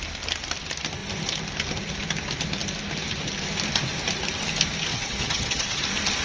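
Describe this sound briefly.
Light rain: many small drops pattering and ticking close by over a steady hiss.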